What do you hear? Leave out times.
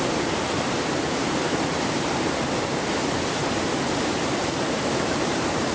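Waterfall cascading over rocks: a steady, loud rush of falling and splashing water.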